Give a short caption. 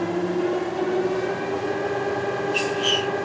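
TRAK 1845RX CNC lathe running a turning program: a steady machine whine from the spindle and drives.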